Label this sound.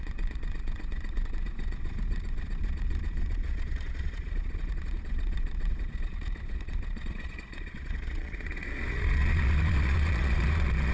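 paramotor engine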